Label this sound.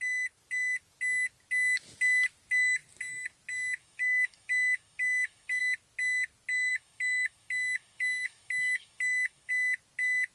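car chime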